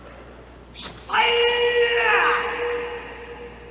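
A karate kiai: the athlete's single loud, drawn-out shout during a kata, falling in pitch as it ends, with a short sharp burst just before it.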